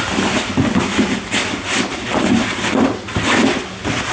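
A cotton drawstring dust bag rustling in irregular bursts as a leather bag is worked out of it.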